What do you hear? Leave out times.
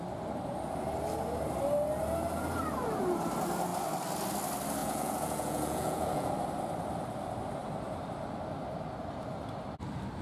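City bus engines running at a stop, over steady road traffic.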